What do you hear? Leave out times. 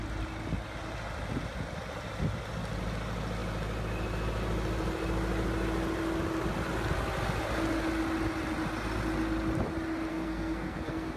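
Diesel engine of a 1998 New Holland 655E backhoe loader running as the machine drives along.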